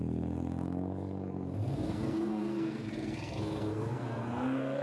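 Car engine and exhaust pulling away under acceleration. The engine note climbs steeply about two seconds in and again near the end, and it sounds clean.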